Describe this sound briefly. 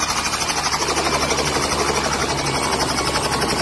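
Robinson R44 helicopter running on the ground with its two-bladed main rotor turning.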